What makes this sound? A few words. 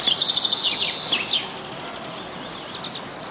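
bird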